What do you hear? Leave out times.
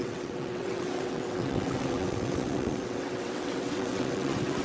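Vaporetto water bus engine running steadily while under way, a constant low hum over a wash of noise, heard on board.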